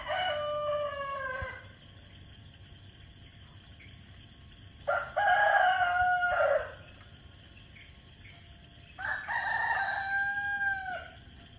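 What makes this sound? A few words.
rooster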